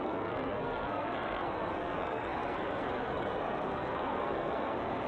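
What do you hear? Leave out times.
Steady, loud running noise of a radio-controlled Piper L-4 model airplane's motor and propeller in cruising flight, mixed with airflow rushing over the onboard camera's microphone.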